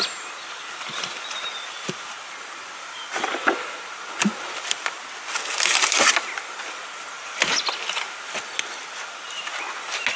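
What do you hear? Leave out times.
Dead sticks and branch pieces knocking and clattering as they are handled and stacked, in scattered irregular knocks with quieter rustling between them.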